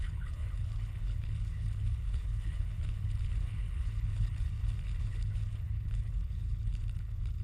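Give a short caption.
Steady low rumble of a Sugarloaf Mountain cable car cabin climbing along its cables, with wind buffeting the microphone.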